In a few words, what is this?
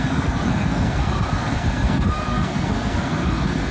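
warning beeper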